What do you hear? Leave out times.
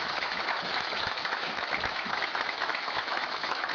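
Audience applauding: a long, steady round of dense clapping from a large room full of people.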